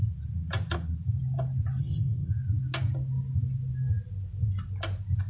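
A handful of scattered sharp clicks and taps of hand tools on the motorcycle's rear wheel fittings, over a steady low hum.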